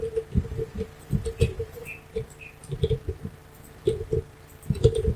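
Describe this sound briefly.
Computer mouse clicking and being moved on the desk, in irregular soft clicks and knocks, over a faint steady hum.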